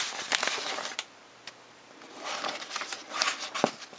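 Paper pages of a plastic-model-kit instruction manual being flipped and rustling by hand, with a pause of about a second in the middle and a few sharp page flicks later on.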